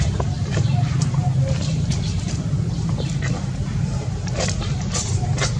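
Baby macaque suckling milk from a feeding bottle: irregular soft clicks and smacks of sucking on the teat, over a steady low rumble.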